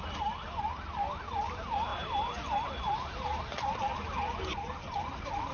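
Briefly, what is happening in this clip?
Emergency vehicle siren in a fast yelp.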